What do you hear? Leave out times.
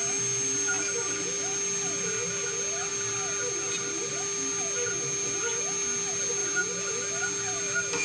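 CNC milling machine carving crystal.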